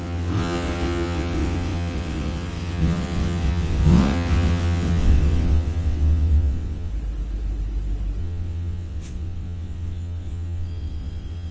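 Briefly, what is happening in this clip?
Hummer H3 Alpha's 5.3L V8 exhaust.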